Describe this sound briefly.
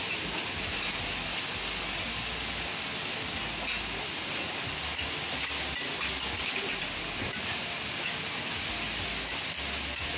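Hiroshima-style okonomiyaki sizzling steadily on a flat steel teppan griddle. Metal spatulas make frequent sharp clicks and scrapes against the griddle as the cook presses and shifts the pancakes.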